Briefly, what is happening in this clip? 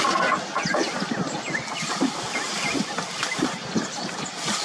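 Maasai giraffe browsing a bush: scattered sharp snaps and rustling of twigs and leaves as it strips the branches.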